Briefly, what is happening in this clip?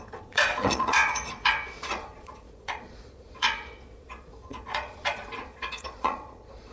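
Steel hitch pin being fitted into the coupler of a Demco Recon gooseneck fifth-wheel hitch: a string of irregular metal clinks and clicks, some with a short ring.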